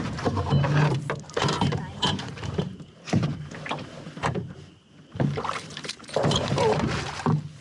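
Knocks and clatter against an aluminum canoe as a long-handled landing net is grabbed and swung out over the side to land a hooked trout. Sharp strikes come irregularly throughout, with brief vocal sounds among them.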